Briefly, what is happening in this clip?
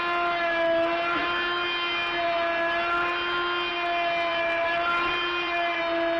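Hyper Tough 2.1-amp corded oscillating multi-tool running under load with a scraper blade, scraping linoleum off a wood subfloor: a loud, steady, high buzz with a rasping scrape underneath.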